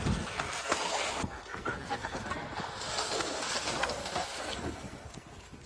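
Shallow sea water splashing and sloshing as a large dog swims and a person wades through it, with wind buffeting the microphone, heaviest at the start.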